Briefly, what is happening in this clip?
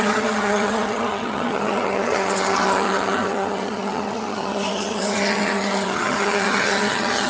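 A field of Stadium Stocks short-track stock cars running laps on the oval.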